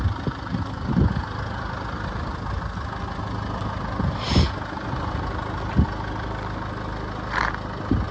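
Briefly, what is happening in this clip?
2015 Land Rover Discovery Sport's 2.2 litre four-cylinder diesel engine idling steadily.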